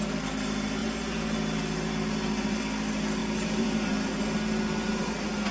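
Kubota B3030 compact tractor's three-cylinder diesel engine running steadily under working throttle while the front loader lifts clear of the trailer load.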